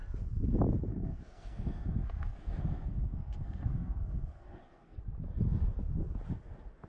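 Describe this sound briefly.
Wind buffeting the camera microphone.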